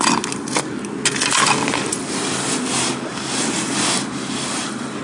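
Ice-fishing tip-up being lifted out of its hole and laid on the ice: a handful of light clinks and knocks in the first two seconds, then faint scuffing as the line is hauled in by hand.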